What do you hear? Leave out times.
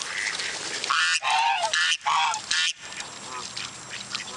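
Ducks quacking and geese honking from a mixed flock close by, many short calls overlapping and repeating.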